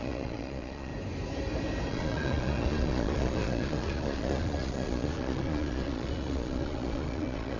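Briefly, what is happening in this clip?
Freight cars of a passing train rolling by at speed: a continuous rumble and clatter of steel wheels on the rails.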